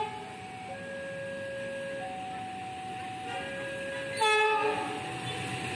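Two short horn blasts from an approaching CC 206 diesel-electric locomotive, one right at the start and one about four seconds in. Between the blasts a level-crossing warning alarm sounds, alternating between a lower and a higher tone. The rumble of the oncoming train grows near the end.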